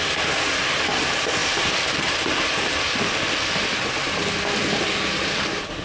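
Raw white rice poured into a hot, seasoned aluminium pot and sizzling steadily as it toasts, with a few light knocks of a wooden spoon against the pot. The sizzle drops away near the end.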